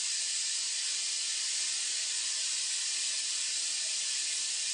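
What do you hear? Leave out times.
A steady high hiss at an even level.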